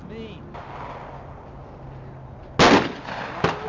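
A single loud shotgun blast about three seconds in, followed a little under a second later by a shorter, sharper crack.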